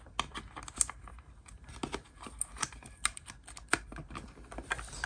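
Irregular small clicks and taps of hard plastic as hands work a clear acrylic display case open.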